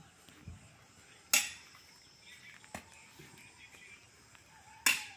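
Two loud, sharp knocks about three and a half seconds apart, each with a short ring after it, and a fainter knock just before the end, over a quiet outdoor background.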